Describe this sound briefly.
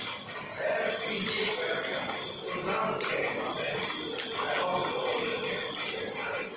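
Close-up mouth sounds of someone eating seedless green grapes: about half a dozen sharp, wet clicks scattered through, over a low, muffled murmur of voice.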